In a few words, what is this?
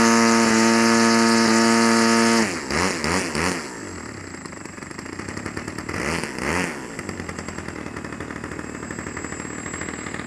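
model airplane motor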